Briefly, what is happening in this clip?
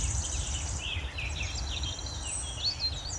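Small songbirds singing, with quick high chirps and falling trills that come and go in bouts, over a low steady rumble.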